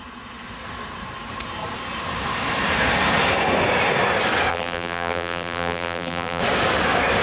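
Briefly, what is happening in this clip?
A freight train draws near and passes close by.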